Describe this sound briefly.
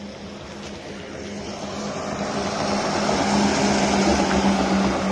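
A heavy lorry passing close by on a highway.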